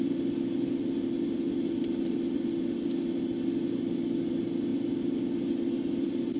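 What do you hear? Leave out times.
Steady hum inside a parked, idling police patrol car.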